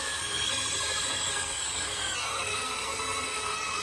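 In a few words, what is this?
electric drill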